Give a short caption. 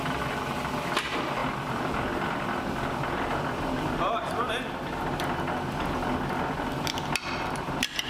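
Sheet-metal bending rolls running steadily with a machine hum as a half of aluminium scaffold tube about 2 mm thick is flattened between the rollers, with several sharp metallic knocks along the way.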